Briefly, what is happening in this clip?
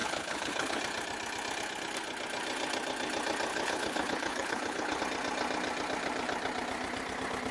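Steyr 180 tractor's two-cylinder diesel engine running steadily with an even firing beat.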